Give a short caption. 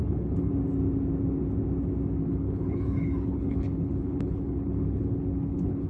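Steady jet airliner cabin noise in cruise: a constant low rush with a steady hum.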